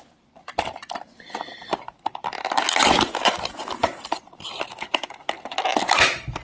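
Small cardboard diecast-car box being opened by hand: card flaps rustling and tearing in irregular bursts, with sharper crackles about three and six seconds in.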